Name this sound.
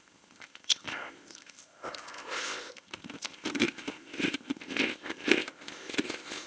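pretzels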